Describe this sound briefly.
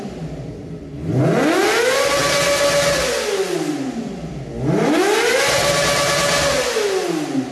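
Kawasaki ZX-25R's 250 cc inline-four, fitted with a Yoshimura carbon exhaust, free-revving on a stand: six throttle blips, each rising and falling in pitch.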